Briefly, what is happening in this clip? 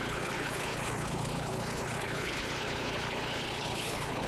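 A walk-behind string trimmer mower's 149cc Kohler XT675 single-cylinder engine running steadily under load while the spinning trimmer line cuts through thick, high weeds.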